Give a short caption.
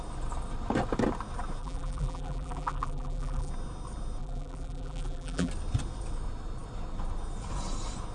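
Steady low rumble of a car.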